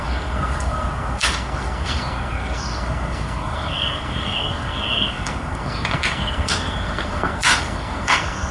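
A handful of sharp, separate clicks and knocks as the loop handle and its clamp on a Stihl line trimmer's shaft are handled and worked loose, the loudest about three-quarters of the way through.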